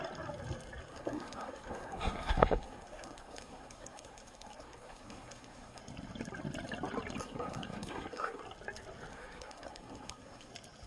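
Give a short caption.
Underwater sound on a scuba dive.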